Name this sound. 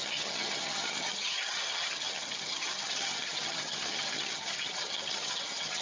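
garden hose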